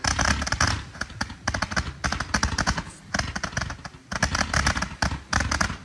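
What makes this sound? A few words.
roman candle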